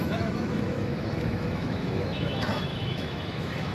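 Indistinct talking of a crowd standing in a street, over a steady wash of road traffic noise.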